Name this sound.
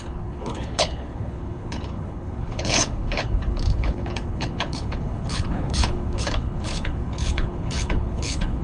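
ratchet wrench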